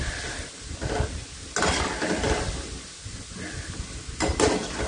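Gulab jamun frying in hot oil in a steel kadai with a steady sizzle, while a metal slotted spoon stirs them and scrapes against the pan, with a couple of sharper metal strokes about two seconds in and near the end.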